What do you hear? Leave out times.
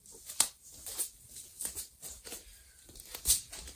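Cat's paws and claws tapping and clicking on a laminate floor as she walks carrying a kitten.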